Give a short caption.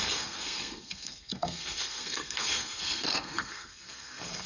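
Split pine kindling sticks being handled and stacked into a wood stove: a string of light wooden clacks and knocks, with scraping and rustling between them.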